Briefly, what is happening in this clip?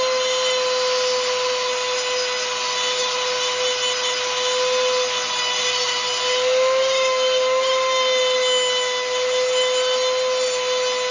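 Small rotary tool running steadily with a high whine that wavers slightly under load, its buffing wheel rubbing over a guitar's metal frets with metal polish paste.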